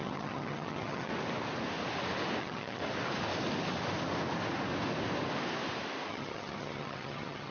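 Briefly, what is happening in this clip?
Ocean surf washing onto a sandy beach, a steady rush that swells and fades in three long surges.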